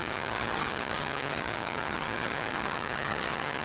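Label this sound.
traffic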